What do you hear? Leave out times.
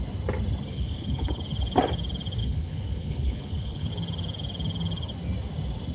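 Night insects chirping.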